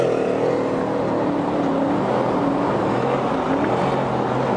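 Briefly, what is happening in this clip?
Trophy truck's V8 engine running hard, its revs rising and falling in quick waves.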